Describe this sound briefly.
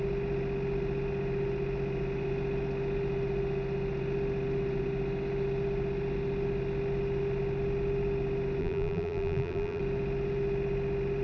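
New Holland tractor's diesel engine running at a steady, even speed during tillage, with no change in pitch or loudness.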